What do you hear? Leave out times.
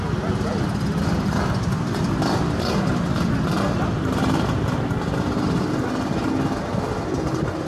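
Outdoor background ambience: indistinct voices of people around, over a steady low rumble.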